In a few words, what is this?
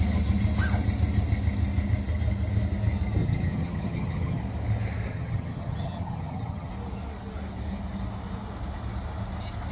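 car engine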